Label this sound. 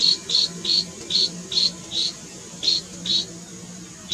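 chirping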